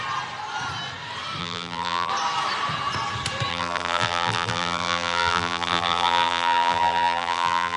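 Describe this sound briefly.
Indoor volleyball game: players and spectators calling and shouting over thumps of the ball, echoing in a large gymnasium.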